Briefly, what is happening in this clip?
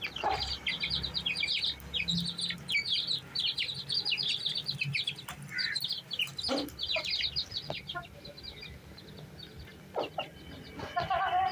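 Aseel chickens: chicks peeping in a dense, continuous run of faint, high chirps, with adult hens giving occasional low clucks.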